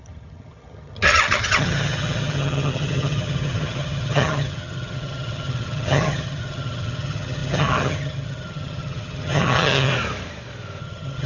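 Suzuki GSX-8R's 776 cc parallel-twin with a 270-degree crank starting about a second in and settling into idle. It is then revved in neutral with about five quick throttle blips, one roughly every two seconds.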